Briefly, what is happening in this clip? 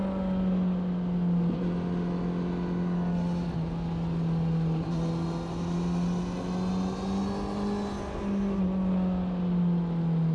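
Kawasaki Z900's inline-four engine through an Ixil SX1 full exhaust system, riding through curves.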